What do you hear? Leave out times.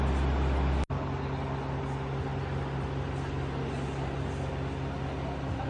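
Café room tone with a loud, steady low hum.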